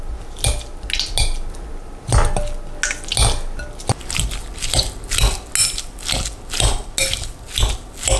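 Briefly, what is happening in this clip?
Stainless-steel potato masher pressing peeled hard-boiled eggs in a glass bowl.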